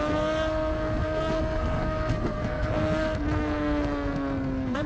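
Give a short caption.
Motorcycle engine at high revs, carried hard through a run of corners: its note rises and falls smoothly as the rider drives out of and backs off for each bend, with a few sudden drops in pitch, over steady wind rush on an onboard camera.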